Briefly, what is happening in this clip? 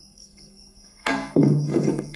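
A person chewing a mouthful of rice and fried fish, eaten by hand, with soft irregular mouth clicks and smacks.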